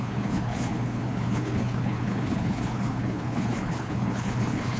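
Marker pen drawing on paper: faint, short scratchy strokes as circles and lines are drawn, over a steady low hum.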